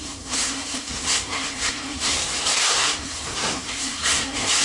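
Washing up at a kitchen sink: water splashing and irregular clatter, with a louder rush of water about three seconds in, over a steady low hum.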